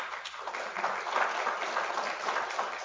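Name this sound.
applause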